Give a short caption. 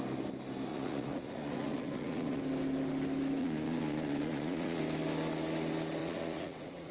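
A small aircraft's motor and propeller running steadily with a low hum, over a wash of air noise.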